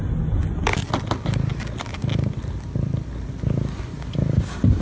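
A cat purring, low and steady, with a few light clicks about a second in and a brief louder low sound near the end.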